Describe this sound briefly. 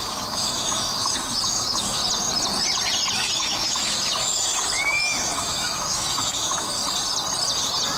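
Open-field ambience: many small birds chirping in a continuous, high-pitched chorus, with insects calling underneath.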